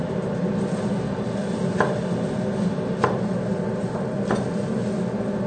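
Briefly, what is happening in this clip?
Kitchen knife cutting pineapple on a plastic cutting board.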